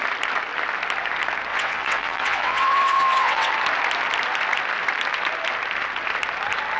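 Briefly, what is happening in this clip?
A large theatre audience applauding steadily.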